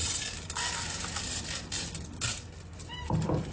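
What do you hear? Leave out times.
Cats meowing.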